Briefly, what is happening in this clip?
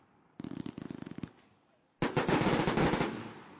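Gaoo/Röder Hammer Strong Final Verbund, a 60-shot 30 mm firework battery, firing: rapid volleys of sharp, loud bangs from its hard-hitting breaking shells.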